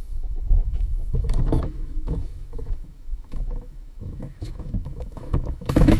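Handling noise from a dropped camera being picked up and moved: scattered knocks, taps and rustling against the microphone over a low rumble, busiest near the end.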